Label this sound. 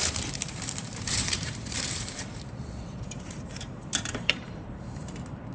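plastic bag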